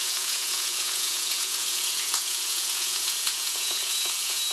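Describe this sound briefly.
Beef steak sizzling in hot olive oil in a frying pan.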